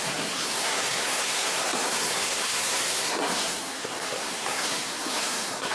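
Soft rustling with two short, light knocks, one about two seconds in and a louder one about three and a half seconds in.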